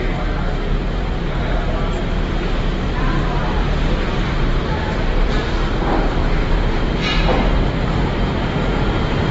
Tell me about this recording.
At the bus terminal, Old bus terminal, lunar New Year, Binaural recordings, Sony PCM D100+ Soundman OKM II